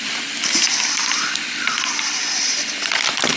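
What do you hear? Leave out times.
DLE-222 four-cylinder two-stroke model aircraft engine being turned over slowly by hand at the main shaft.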